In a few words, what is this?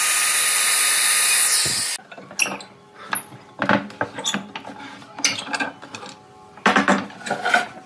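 router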